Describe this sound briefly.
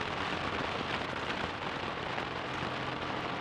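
BSA A65 Thunderbolt 650 cc parallel-twin engine running on the road, under a heavy rush of wind noise over the microphone.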